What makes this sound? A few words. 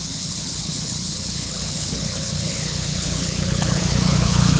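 vehicle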